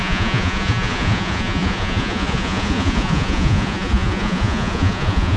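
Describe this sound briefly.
Wind buffeting the microphone in a steady low rumble, over a continuous hiss of ocean surf washing on the beach.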